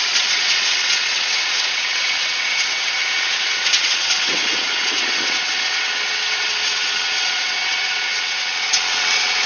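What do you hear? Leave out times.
McConnel flail hedge cutter on a New Holland TS115 tractor running steadily as it cuts into a hedge.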